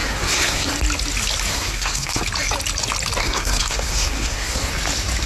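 Meltwater trickling and splashing from a drainpipe onto wet pavement, with small scattered splashes throughout and a sharp click about a second in.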